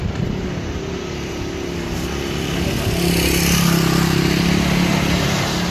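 A motor vehicle drives past close by: its engine note grows to a peak about halfway through and then fades, heard over wind buffeting the microphone.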